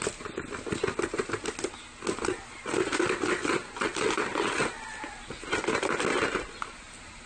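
Rustling, tapping and scraping of hands handling a cardboard smartphone box and its plastic wrap, coming in irregular bursts that are busiest and loudest in the middle and die down near the end.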